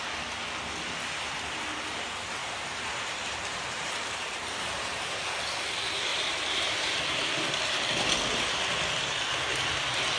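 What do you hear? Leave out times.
H0 model train, a Märklin model of a DB class E18 electric locomotive hauling express coaches, rolling past with a steady hiss of wheels on the rails.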